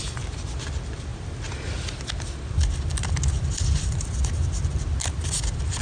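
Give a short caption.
Fingers handling a small paper postage stamp and picking at its backing: faint, scattered soft paper clicks and rustles over a steady low hum.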